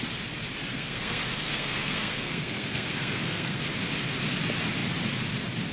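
A steady, even hiss with no distinct events, swelling slightly about a second in and then holding level.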